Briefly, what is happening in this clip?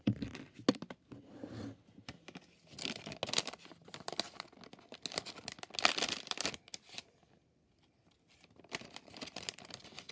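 Crinkly packaging of a Hatchimals CollEGGtibles blind pack being handled, crumpled and torn open.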